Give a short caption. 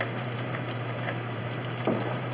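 Light taps, knocks and scrapes of painting work inside a wooden boat hull, over a steady low hum.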